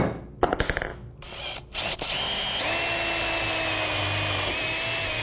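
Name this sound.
cordless drill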